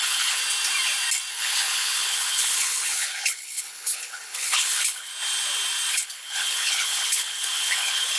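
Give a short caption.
Socket wrench backing off the camshaft bearing-cap nuts on a Volkswagen 1.9 diesel cylinder head, each loosened a little at a time so the hydraulic lifters pushing up on the cam lobes cannot break the camshaft.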